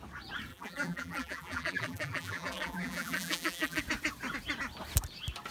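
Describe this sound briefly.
Farm poultry calling over and over, a steady chorus of honk- and quack-like calls.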